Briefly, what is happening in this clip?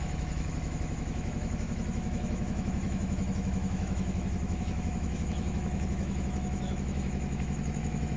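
An engine running at a steady idle: a low, even drone with a fast regular pulse and no change in pitch.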